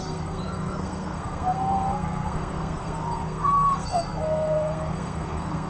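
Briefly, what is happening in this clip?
Birds chirping and whistling outdoors.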